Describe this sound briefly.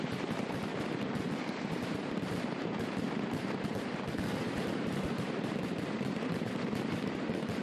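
A large fireworks display.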